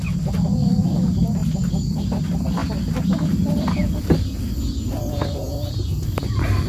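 Chickens clucking softly now and then while they forage, with a few sharp ticks over a steady low rumble.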